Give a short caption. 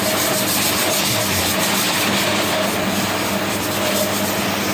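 Yellow coloured pencil shading on paper: quick back-and-forth rubbing strokes, heard over a steady low electrical hum.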